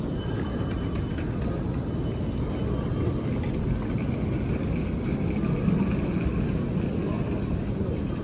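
Steady ambience of a large, busy indoor hall: a low continuous rumble and hum with faint, indistinct voices in the background.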